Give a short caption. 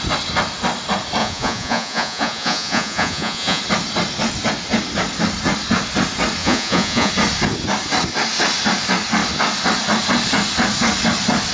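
Steam locomotive working a train, its exhaust beats coming in a steady rhythm and growing louder as it approaches.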